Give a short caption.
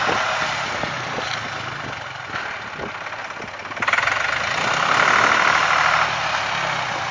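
Deutz-Allis 6240 tractor's air-cooled three-cylinder Deutz diesel running steadily at low speed as the tractor moves.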